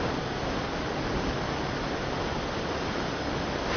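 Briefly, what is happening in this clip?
Wind rushing over the microphone of a camera riding on a motor scooter at road speed, a steady noise that swells several times.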